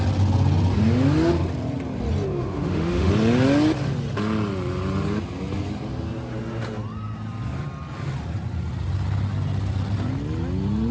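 Demolition derby cars' engines revving hard, pitch climbing and falling back several times with more than one engine at once, over a steady low engine drone. A few sharp knocks come through in the first half.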